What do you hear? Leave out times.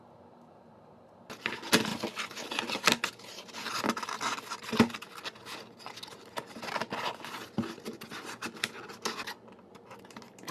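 Cardboard mailer box handled and folded by hand.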